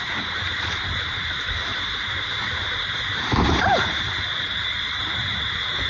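Steady high-pitched drone of evening insects. A little past halfway comes one sharp snap, the loudest sound, followed by a brief squeak.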